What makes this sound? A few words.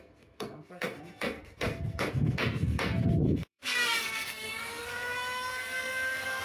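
hammer, electric planer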